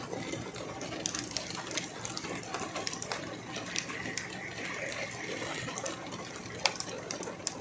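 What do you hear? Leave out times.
Rain falling steadily: a faint hiss with many sharp little ticks of drops striking close by.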